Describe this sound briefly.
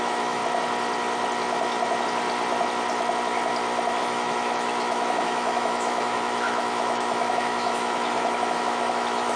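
Aquarium pump running with a steady hum, with water bubbling and faint scattered ticks.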